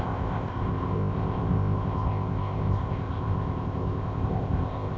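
Kawasaki Heavy Industries C151 metro train running at a steady speed, heard inside the carriage: a steady rumble of wheels and running gear, with a steady whine over it.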